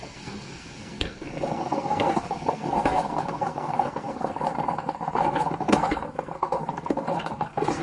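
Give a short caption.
Catering-tent background sound: a steady machine hum and noise that fades in, with scattered clinks and knocks of coffee-making equipment being handled.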